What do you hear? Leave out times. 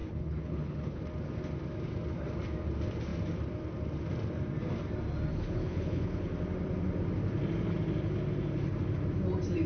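Inside a London bus on the move: a steady low drone and hum from the drivetrain and road, shifting in pitch now and then as the bus speeds up and slows, with a few short knocks and rattles from the body and fittings.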